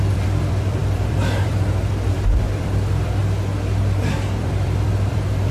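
Window air conditioner running with a steady low hum. Two faint short exhales come from the man working the resistance bands, and a soft low thump sounds about halfway through.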